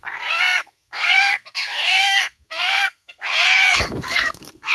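A male red junglefowl squawking loudly in a quick string of about seven harsh calls, each rising and falling in pitch, as it is held in the hand just after being trapped. A low bump of handling sounds about four seconds in.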